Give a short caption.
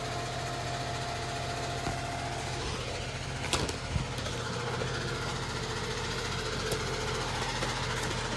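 Fan motor running steadily with a low, even hum, blowing a dusting of flour over greenhouse plants to kill and deter grasshoppers.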